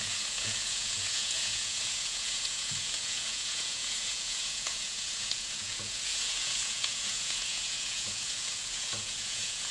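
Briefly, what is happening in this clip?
Ground beef sizzling in hot oil in a non-stick frying pan as a wooden spoon stirs and breaks it up.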